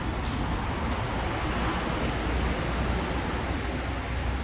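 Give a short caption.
Steady downtown street noise with passing traffic and a low rumble.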